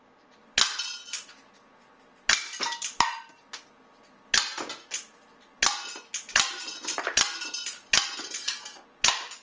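About nine shots from a Walther Nighthawk CO2 pellet pistol, fired at irregular intervals, each followed by the clink and clatter of tin cans being hit and knocked over.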